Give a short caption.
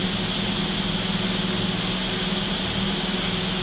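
Steady mechanical hum with a faint high whine, unchanging throughout.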